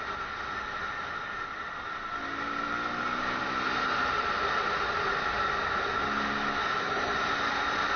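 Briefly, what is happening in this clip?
Honda MSX125's single-cylinder four-stroke engine running under way, heard through heavy wind rush on the microphone.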